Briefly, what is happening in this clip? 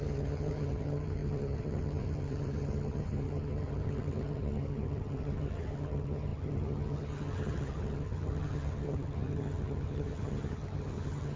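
Staten Island Ferry under way: the ship's engines running with a steady low rumble and a steady hum, with wind noise on the microphone.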